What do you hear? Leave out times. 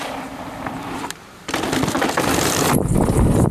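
Atherton AM200 mountain bike ridden fast down a loose gravel trail: tyres rolling and crunching on the dirt while the frame and chain rattle over the rough surface, with wind buffeting the chest-mounted camera's microphone.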